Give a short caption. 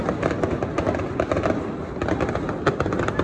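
Aerial fireworks shells bursting in a dense barrage, rapid crackling and booms running together without a break.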